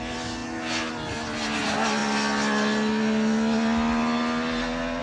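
Triumph Daytona 675's inline three-cylinder engine running at high revs on track, a steady drone whose pitch dips slightly about one and a half seconds in and then climbs slowly.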